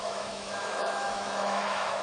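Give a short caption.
Haas VF2SS CNC mill cutting with an end mill under air blast: a steady hiss of compressed air over the spindle's steady whine.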